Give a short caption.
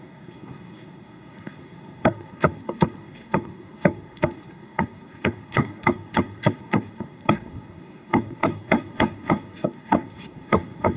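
Kitchen knife slicing button mushrooms on a thick wooden log cutting board.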